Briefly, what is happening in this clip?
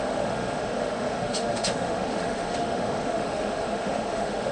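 Steady hum of room noise, with a few short clicks as strips of header pins are pushed into an Arduino's socket headers.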